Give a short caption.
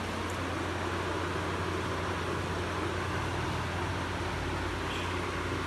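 Steady low hum with an even hiss: room background noise, with no distinct event.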